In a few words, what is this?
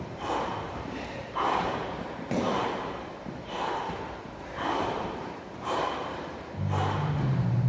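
breathing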